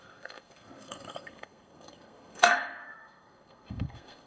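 Steel square-tube frame being handled: one sharp metallic clank that rings briefly about two and a half seconds in, then a dull low thud near the end.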